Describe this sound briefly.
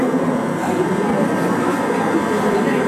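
Small DC hobby motor, powered by a 9-volt battery, running with a steady buzzing whine, with voices chattering behind it.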